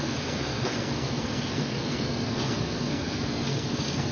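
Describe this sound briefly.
Steady, loud drone of a Saurer Zinser Impact 72XL ring spinning machine and the mill machinery around it running, with a constant low hum underneath.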